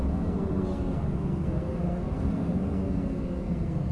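Public bus running along a road, heard from inside the passenger cabin: a steady low rumble of engine and tyre noise with a faint hum that shifts a little in pitch.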